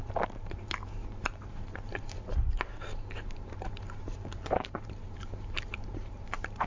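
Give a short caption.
Close-miked eating: irregular crisp bites and crunches into a chocolate-coated dessert square, with chewing and the crackle of its paper wrapper being peeled back. A steady low hum sits underneath.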